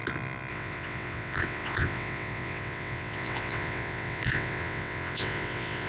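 A few separate computer keyboard keystrokes and mouse clicks, spaced out over several seconds, as values are typed into a number field. Underneath is a faint steady hum.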